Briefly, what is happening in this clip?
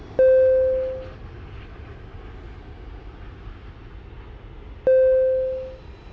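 Steady jet airliner noise.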